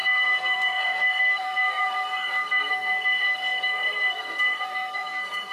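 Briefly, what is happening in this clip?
Dutch automatic level-crossing warning bells ringing continuously with a fast clatter, warning of an approaching train as the half-barriers come down.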